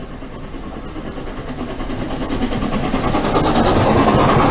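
LNER Peppercorn A1 Pacific steam locomotive 60163 Tornado, a three-cylinder engine, passing with its train. It grows steadily louder as it approaches and draws level about four seconds in, with a rapid, even beat.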